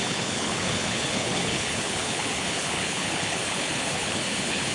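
Steady rushing noise of air and engines inside a C-17 transport's cargo bay with the paratroop jump door open.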